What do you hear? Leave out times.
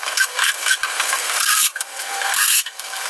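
Cordless drills running in short, irregular bursts, boring and fastening through birch plywood into the steel tabs of a square-tube frame.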